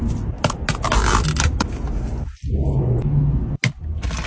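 Close-up eating sounds of chicken and rice being torn, scooped and eaten by hand: scattered sharp clicks and wet smacks, several in quick succession, over a steady low rumble.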